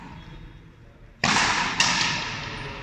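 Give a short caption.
Frontenis rally.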